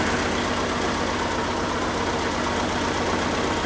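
Oliver 770 industrial tractor's six-cylinder diesel engine running steadily at low speed.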